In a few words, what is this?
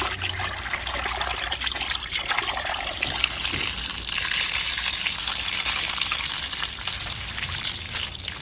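water pouring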